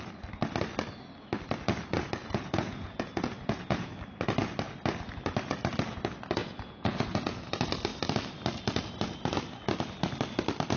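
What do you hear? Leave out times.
Fireworks display.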